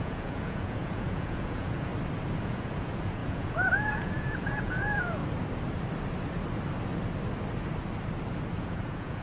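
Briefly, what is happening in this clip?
Steady rushing of a waterfall pouring close beside the microphone, slowly getting quieter.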